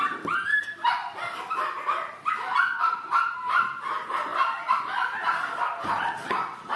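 Miniature Pinscher puppies yipping and whining in a fast, unbroken series of short, high-pitched calls.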